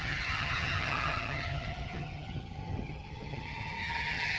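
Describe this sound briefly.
Electric go-kart's motor whining, its pitch rising and falling as the kart speeds up and slows for the corners, heard from on board.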